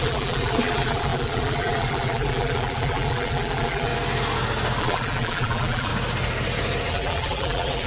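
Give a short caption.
Fan motor running steadily with a low, even hum, blowing a dusting of flour over greenhouse plants to kill and deter grasshoppers.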